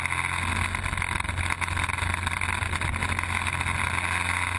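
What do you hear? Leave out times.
Light aerobatic plane's engine and propeller running loudly, heard from inside the cockpit with airflow noise. The tone shifts several times.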